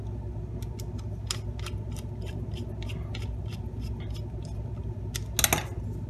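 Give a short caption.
Scattered light clicks and taps of hard 3D-printed plastic parts handled against each other, an end cap being fitted onto a linear bearing carriage, with a few louder clicks spread through. A steady low hum runs underneath.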